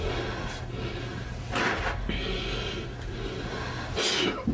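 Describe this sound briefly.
A drawer being opened and rummaged: scattered knocks, clicks and rattles.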